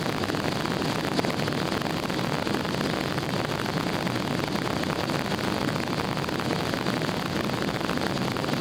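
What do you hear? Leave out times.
Jet airliner's engines at takeoff thrust during the takeoff roll, heard inside the cabin as a steady rushing roar of engine and air noise.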